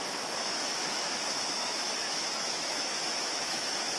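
Steady rushing of whitewater in a river rapid.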